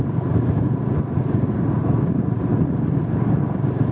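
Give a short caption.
A vehicle engine running close by.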